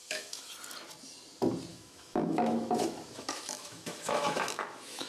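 Old wooden boards knocking and clattering against one another as they are shifted and pulled from a stack; several sharp knocks, the loudest about two seconds in.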